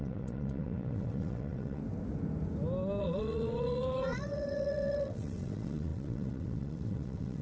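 Steady road and tyre noise inside a car's cabin, driving on a wet expressway. About two and a half seconds in, a person's voice holds a drawn-out, wavering note for about two seconds.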